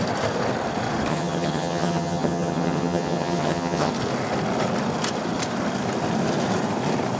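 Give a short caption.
Miniature train running behind a Maxitrak Alice live-steam quarry Hunslet locomotive, heard from on board: wheels rattling and clicking over the track with a steady rush of noise.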